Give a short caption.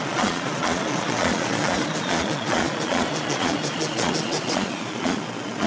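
IHC pulling tractor's diesel engine running while the tractor stands still.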